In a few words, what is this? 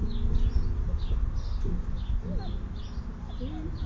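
bird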